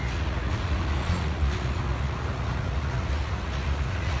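Passenger train hauled by an M2 diesel locomotive pulling away down the line, a steady low rumble with a few faint clicks.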